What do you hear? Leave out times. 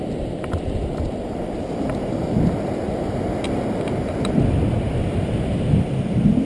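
Wind buffeting the pilot's camera microphone as a paraglider comes in low and lands on the beach, a steady rumbling rush. A few sharp clicks are heard.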